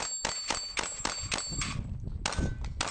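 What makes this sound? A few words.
gunshot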